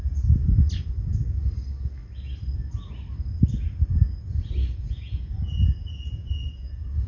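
Cicadas buzzing in one steady, high, thin whine, with birds chirping in short calls over it and a repeated short call from about five and a half seconds in. Gusty wind rumbles on the microphone underneath.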